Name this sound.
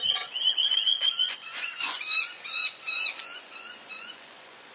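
hoof rasp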